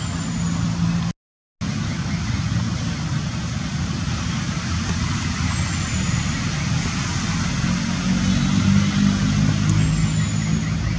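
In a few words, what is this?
vehicle engine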